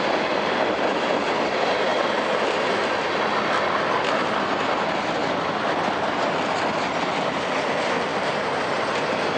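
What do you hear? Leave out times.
Freight train cars rolling past: a steady rush of steel wheels on rail.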